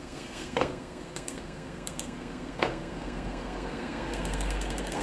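A few sharp, isolated clicks from computer mouse and keyboard use, spaced a second or two apart, with fainter ticks between them over a low hum.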